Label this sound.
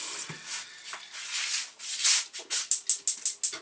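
gas stove igniter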